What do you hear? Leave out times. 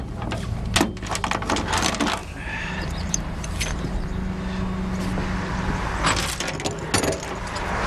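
Rollback tow truck's engine running steadily, with chains and metal hardware clinking and rattling against the steel deck as rigging is handled.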